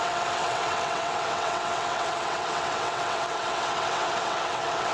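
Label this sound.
commentator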